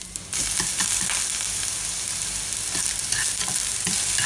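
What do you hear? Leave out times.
Julienned vegetables frying in oil in a non-stick frying pan, sizzling and stirred with small clicking taps of the utensil in the pan.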